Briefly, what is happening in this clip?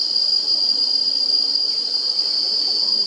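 Steady high-pitched drone of insects in the surrounding woodland, holding one unbroken pitch.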